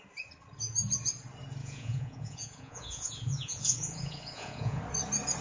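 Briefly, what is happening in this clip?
Konin ijoan, a small caged songbird, giving rapid high-pitched chirps again and again, with fluttering wings and low rumbling bumps in between.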